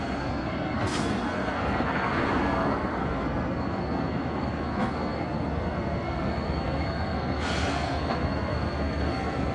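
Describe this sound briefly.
Norfolk Southern diesel locomotives passing at close range with a steady low engine rumble. A thin, steady high squeal runs over it, with a few short sharp clanks from the wheels and track.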